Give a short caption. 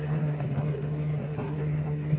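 Candy front-loading washing machine turning its drum during the main wash: a steady motor hum with water sloshing around the bathrobes in the drum.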